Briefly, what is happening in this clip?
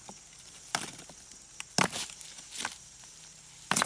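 Irregular sharp wooden knocks and snaps, from sticks or timber being worked by hand, over a steady faint high drone of insects.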